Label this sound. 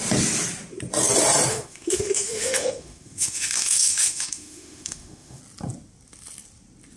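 piping bag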